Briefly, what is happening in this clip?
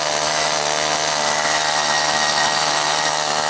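Harbor Freight air-powered needle scaler, its bundle of steel needles hammering on a cast-iron lathe casting and stripping off the paint.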